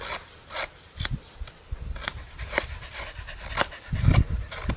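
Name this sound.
knife carving wood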